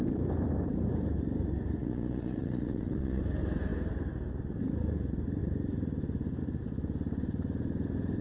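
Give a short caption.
Honda XR 150's single-cylinder four-stroke engine running as the motorcycle is ridden along a road.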